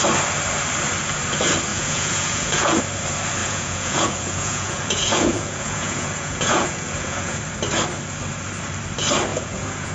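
Metal spatula scraping and tossing rice vermicelli around a metal wok, one stroke about every second and a half, over a steady hiss.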